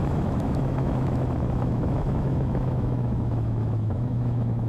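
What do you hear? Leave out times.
Yamaha MT-09 inline-three engine heard from the rider's seat over wind rush.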